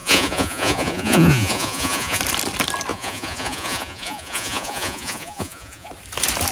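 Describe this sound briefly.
Collapsible wire-framed crab pot with mesh netting being handled and pulled open: scattered light clicks and rustling of the wire and netting.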